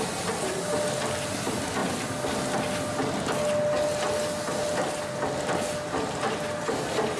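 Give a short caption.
Acerpack SAB-1250V-T2 bubble bag making machine running: a steady hiss of mechanism with a constant high whine and many quick light clicks.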